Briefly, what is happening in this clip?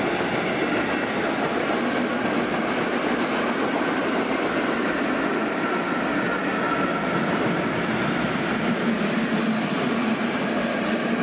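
Passenger coaches of a steam-hauled train rolling past close by, a steady loud rumble of wheels running over the rails.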